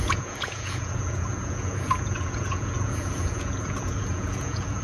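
Motor oil being poured from a bottle through a funnel into a car engine's oil filler, a steady pour, with a brief low thump at the start.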